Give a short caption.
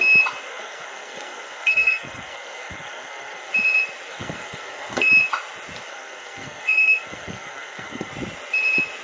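Handheld battery spot welder with pen probes welding pure nickel strip onto 18650 cells.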